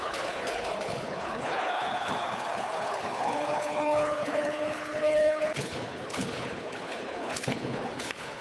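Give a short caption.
Volleyballs being struck and bouncing on a hard indoor court, a scatter of sharp slaps echoing in a large sports hall, over a steady murmur of voices.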